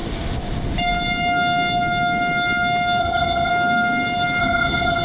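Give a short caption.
Wind and sea rushing.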